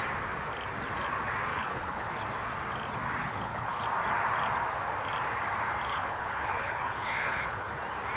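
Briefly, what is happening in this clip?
Birds calling: repeated harsh calls swelling now and then, with short high chirps throughout, over a low steady rumble.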